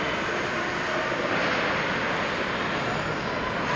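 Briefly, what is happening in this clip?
Ice rink ambience: a steady rushing noise.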